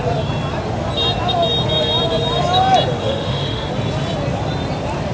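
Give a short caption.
Steady street traffic rumble with indistinct voices of bystanders talking over it.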